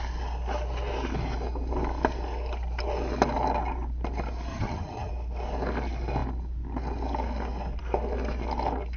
Matchbox car
creak, squeaking, children, squeaky, creaky, squeak, car, wheel, toy, matchbox-car